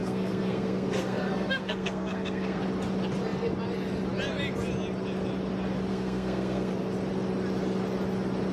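Steady low machine hum, with a faint, indistinct voice speaking now and then over it.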